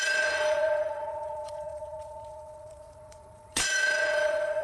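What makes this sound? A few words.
gunshots on steel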